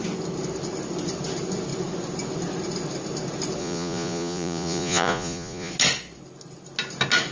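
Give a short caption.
A cleaver knocking and scraping on a wooden cutting board as garlic is cut.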